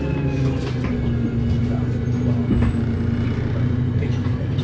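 Inside a 1998 New Flyer C40LF bus under way: its Cummins Westport C Gas Plus natural-gas engine and Voith three-speed transmission running with a steady drone and whine, with a few clicks and rattles from the body and fittings.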